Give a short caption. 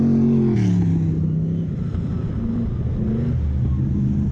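Winged dirt-track race car's engine running under throttle.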